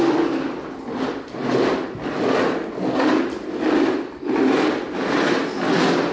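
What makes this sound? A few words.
toy truck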